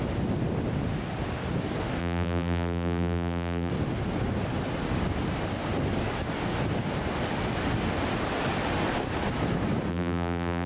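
Steady rush of water with no distinct events, fading out in the last half-second.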